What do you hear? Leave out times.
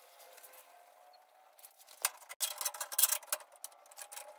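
Long bar clamps being slid along and tightened against a steel truck frame rail and a steel step-notch plate: scattered clicks and light metal scrapes.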